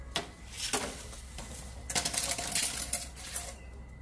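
Scattered sharp clicks and knocks, with a quick run of clicks about two seconds in and a louder knock near the end, over a steady low rumble.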